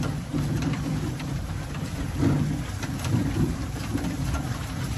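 Wheeled dog-sled cart rolling fast over a gravel trail behind a running husky team: a steady low rumble from the wheels with faint crunches of gravel.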